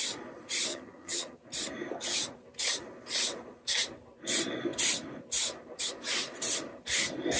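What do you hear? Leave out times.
Folded shop towel wet with alcohol-based dye, rubbed back and forth over a bare quilted maple guitar body.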